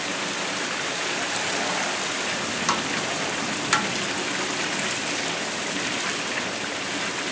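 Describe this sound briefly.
Steady rush of splashing, falling water, even throughout.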